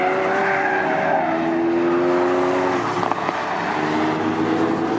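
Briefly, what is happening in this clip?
Ford Focus RS's 2.3-litre turbocharged four-cylinder engine driven hard on track, seen from trackside. The engine note holds high, drops and climbs again a few times as the driver shifts and lifts through the corners.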